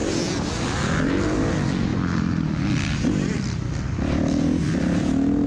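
Motocross dirt bike engine revving up and down with the throttle as it races through turns and over jumps, heard from a camera mounted on the bike, over a rush of wind and track noise.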